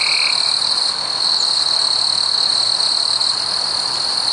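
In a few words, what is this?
insects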